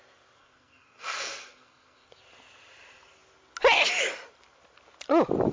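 A person close to the microphone sneezing. Two sharp hissy breaths come first, then a loud sneeze about three and a half seconds in, followed by a shorter vocal sound.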